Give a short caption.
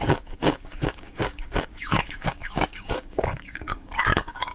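Thin ice cubes being bitten and chewed: dense, rapid crunching and crackling of breaking ice, with no pause.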